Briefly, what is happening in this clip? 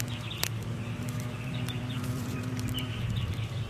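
Wood and charcoal fire crackling under grilling steaks, with scattered sharp pops. Small birds chirp in the background, and a low steady hum runs underneath.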